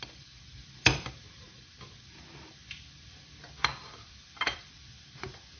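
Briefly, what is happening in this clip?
Garlic cloves, shallots and candlenuts set down one by one into a stone mortar, giving a string of sharp, irregular clicks and taps.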